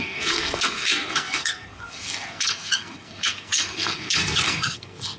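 Toddler moving in a wheeled baby walker on a concrete floor: a run of short, irregular high squeaks and clicks, with a brief low rumble about four seconds in.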